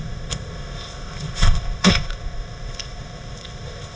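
Clicking at a computer keyboard and mouse: a few light clicks, a short rustle, then one sharp, loud click about two seconds in.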